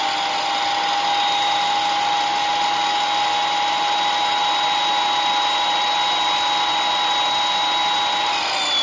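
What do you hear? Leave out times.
Large 355 mm metal cut-off saw (2200 W abrasive chop saw) switched on.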